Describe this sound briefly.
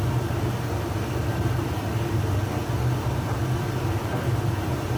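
Arçelik 3886KT heat-pump tumble dryer running, with laundry tumbling in the drum: a steady low hum that keeps an even level throughout.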